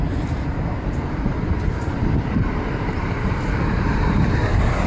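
Steady outdoor background rumble of engine and traffic-like noise, with no single event standing out.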